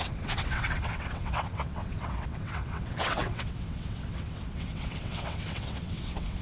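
Graphite pencil sketching on sketchbook paper: faint, short scratching strokes, with one louder scrape about three seconds in.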